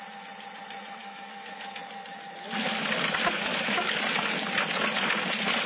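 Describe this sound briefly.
Homemade bucket-type chicken plucker, a spinning plate with rubber plucking fingers, running with a steady motor hum.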